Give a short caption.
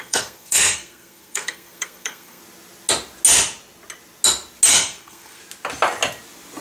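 Hammer tapping a steel punch on the head of a cut nail seated in a drilled steel plate in a vise.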